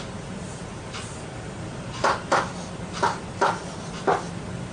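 Stylus tip tapping against the glass of an interactive display board while writing: a few faint ticks, then six sharp clicks at uneven intervals over the last three seconds.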